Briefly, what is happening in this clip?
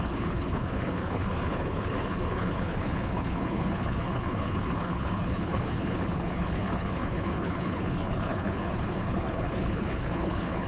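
Ship's engine-room machinery running: a steady, unchanging drone with a strong low hum and a few held tones.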